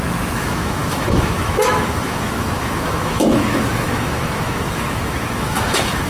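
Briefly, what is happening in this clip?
Scattered clicks and knocks from a measuring tape and a suction-cup holder being handled on a car hood, over a steady low hum.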